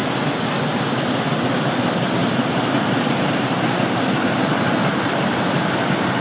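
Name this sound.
barge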